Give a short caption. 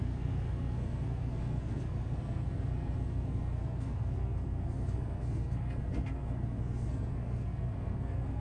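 Semi truck's diesel engine running at a low idle as the truck creeps forward, a steady low rumble heard from inside the cab.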